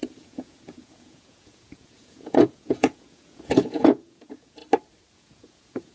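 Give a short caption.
Sharp clicks and knocks of a brass padlock being set and clamped into a bench vise with padded jaws: a few scattered knocks.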